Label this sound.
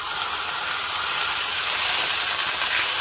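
frying meat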